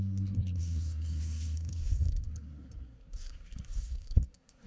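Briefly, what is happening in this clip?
Fishing reel being cranked in and clicking while a hooked fish is played, with scattered knocks and clatter of gear handled in an aluminium boat.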